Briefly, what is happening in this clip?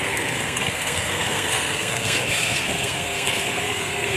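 Water pattering down from a raised khora lift net into the river, like rain on the water's surface. A faint wavering hum sits underneath.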